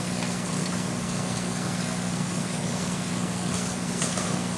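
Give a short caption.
Steady low hum and watery hiss of a fry tank's aeration. Bubbles pop in a scattering of small clicks.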